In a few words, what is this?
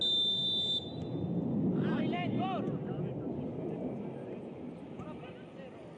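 whistle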